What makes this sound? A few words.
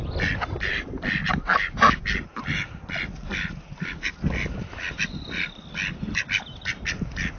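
duck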